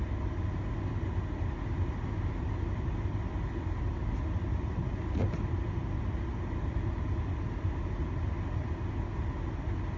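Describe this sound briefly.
Steady low rumble inside a car's cabin while it sits idling in traffic.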